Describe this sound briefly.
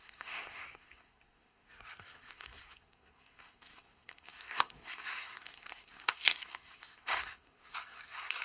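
Cardboard and plastic packaging being handled and opened by hand: rustling, crinkling and scraping with small sharp clicks in irregular bursts.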